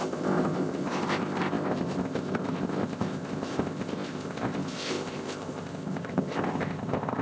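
Wind rushing over a phone's microphone as a rider moves fast downhill on snow: a loud, steady roar with a few brief louder gusts.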